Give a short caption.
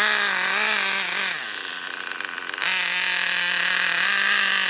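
OFNA Ultra LX Comp 1/8-scale nitro RC buggy's small glow-fuel engine running hard, with a high buzzing note. Its pitch rises and falls again and again as the throttle is worked, with several short dips where it backs off and revs up again.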